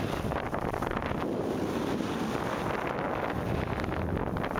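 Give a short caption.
Loud, steady wind buffeting on the microphone of a camera carried at speed down a ski run, mixed with the hiss of sliding over snow.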